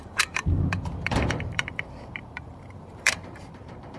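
Manual caulking gun clicking as its trigger is pumped again and again, about ten sharp metallic clicks, loosely spaced and thinning out. The tube of construction adhesive is not dispensing, which the user suspects is because it is too old.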